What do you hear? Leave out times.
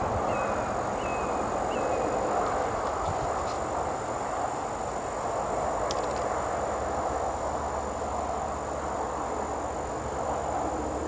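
A steady high insect drone over a steady background of road noise.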